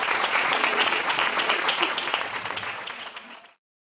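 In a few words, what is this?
audience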